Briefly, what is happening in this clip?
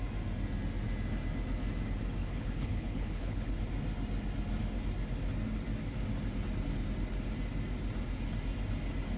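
Steady drone of a tractor pulling a grain cart and a Case IH Axial-Flow combine harvesting alongside, heard from inside the tractor cab, with a thin steady whine over the low rumble.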